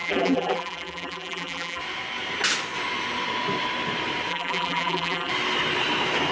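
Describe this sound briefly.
Special-purpose twin-spindle drilling machine running steadily under coolant, with two sharp metal clanks.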